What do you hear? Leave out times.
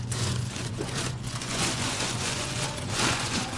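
Clear plastic bag crinkling and rustling in irregular handfuls as a car subwoofer is lifted out of its box and unwrapped.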